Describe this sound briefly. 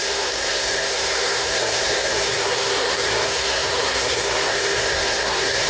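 Electric dog grooming clippers fitted with a #10 blade, running with a steady hum while shaving a Shih-Tzu/Poodle's face, with a few faint ticks of the blade against the coat.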